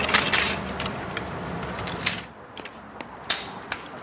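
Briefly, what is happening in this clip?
Kung fu sword practice on pavement: a few brief swishes of the swung blade and scuffing steps, with scattered sharp clicks.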